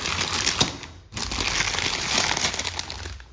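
Gold metallised-film flow-wrapped packets crinkling in two spells: one about a second long, then a longer one of about two seconds starting about a second in.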